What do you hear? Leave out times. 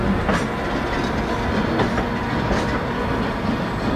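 Narrow-gauge passenger coaches rolling slowly, their wheels clicking over rail joints and switches.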